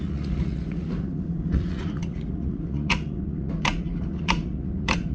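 Small sharp clicks from an antique Kodak No. 1A folding pocket camera being handled, about one every two-thirds of a second through the second half, over a low steady hum.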